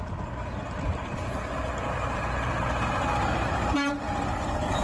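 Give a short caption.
Diesel semi trucks driving past, one engine rising in pitch as it accelerates away.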